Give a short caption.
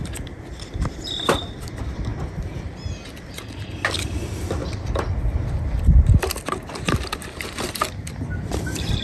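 Small birds chirping now and then.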